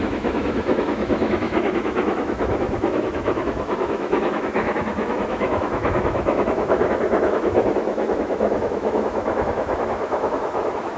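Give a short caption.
Steam-hauled train running along the track, a steady rumble and clatter of the locomotive and coaches on the rails.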